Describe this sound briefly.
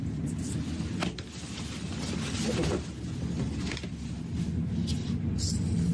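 Large scissors cutting through wetsuit neoprene, with the rubbery suit being shifted and handled on the workbench and a couple of sharp clicks. All of this sits over a steady low background rumble.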